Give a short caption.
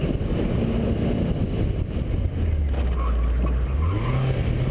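Car engine under hard driving on an autocross run, its pitch rising and falling with the throttle over a steady rush of tyre and wind noise.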